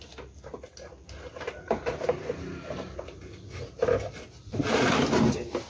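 Hard plastic knocks and clicks as the red control-panel housing of a Swan F16 electric knapsack sprayer is pressed back onto its plastic tank, then a louder scraping rub of about a second near the end as the sprayer is shifted and tilted.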